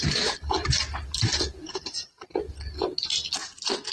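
Close-miked chewing of a mouthful of rice and chicken curry, eaten by hand, in quick irregular wet smacks and crunches.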